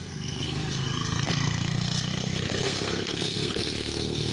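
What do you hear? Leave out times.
Tall grass rustling and brushing with scattered light clicks as someone moves and handles things in it, over a low steady engine hum.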